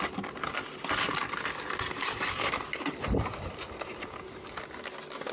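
Cardboard packaging being handled: scattered rustles, scrapes and light clicks as parts are lifted out of a box and its inserts, with one duller knock a little over three seconds in.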